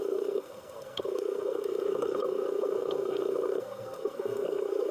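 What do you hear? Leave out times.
Scuba breathing heard underwater through a regulator.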